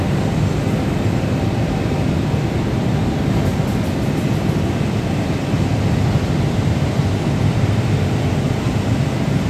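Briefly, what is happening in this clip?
Steady low drone of textile-factory machinery, with a fully automatic fabric spreading machine running.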